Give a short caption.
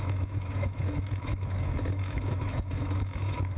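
Steady low rumble of wind and ride vibration picked up by a GoPro Hero 2 mounted on a bicycle's seat post, rolling along a concrete sidewalk.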